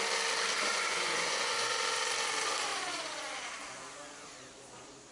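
Electric hand mixer whirring as its beaters whip cream in a steel bowl, then switched off about two and a half seconds in, its pitch falling as the motor winds down.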